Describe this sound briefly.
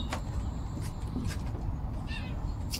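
Low outdoor rumble with a few faint bird chirps and light clicks.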